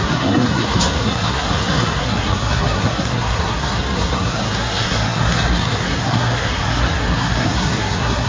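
Double-stack intermodal freight train rolling slowly through the rail yard: a steady low rumble of the train on the tracks.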